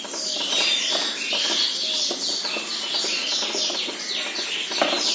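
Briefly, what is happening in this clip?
Whiteboard being wiped clean: repeated rubbing strokes across the board, with a few sharper knocks.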